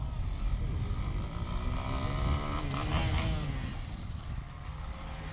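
Off-road dirt bike engine running, its revs rising and then falling back about halfway through.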